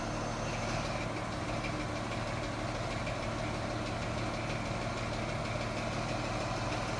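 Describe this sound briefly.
Diesel engine of an InterCity 125 (HST) Class 43 power car running steadily alongside the platform, with a high whine over the engine note, as the train departs.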